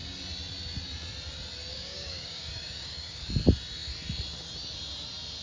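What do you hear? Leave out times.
Holy Stone HS110D quadcopter's small electric motors and propellers whining as it comes down to land, the pitch wavering as it manoeuvres.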